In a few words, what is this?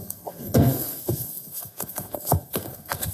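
hands on table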